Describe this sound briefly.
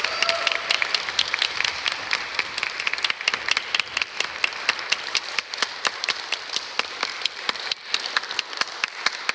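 Audience applause.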